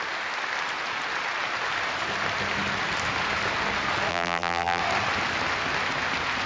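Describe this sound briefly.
Concert-hall audience applauding.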